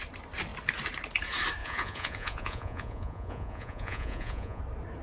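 Handling noise of a hand-stitched leather key case turned over in the hands: faint rubbing with many small clicks and light clinks of the keys on it. The clicking stops near the end.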